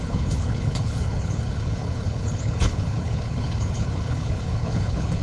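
Heavy diesel engines of a Caterpillar 320C excavator and an idling dump truck running steadily with a low rumble. There is one sharp knock about two and a half seconds in.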